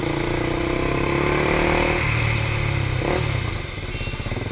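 KTM Duke 390's single-cylinder engine running under throttle through a tight track section, its note holding steady for about two seconds, then shifting, and easing off briefly near the end.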